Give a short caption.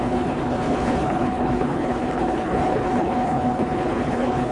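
Steady machine hum with a constant, even whine above it, from equipment running in a laboratory room; it does not change.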